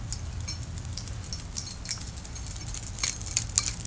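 Dachshunds' claws clicking and pattering on a concrete patio as they run: an irregular run of light, quick clicks, busiest in the second half, over a steady low hum.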